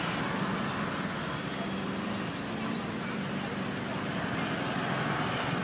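Steady outdoor background noise with a low, even hum throughout.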